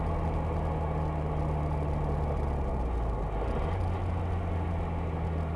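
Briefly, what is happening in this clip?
Steady low drone of a car's engine and road noise inside the cabin while cruising.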